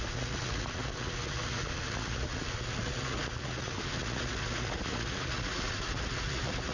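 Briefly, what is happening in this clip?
Quadcopter's four RcTimer 2830 brushless motors with 11-inch APC props spinning up suddenly and running steadily, a hum over a rush of prop wash on the onboard microphone.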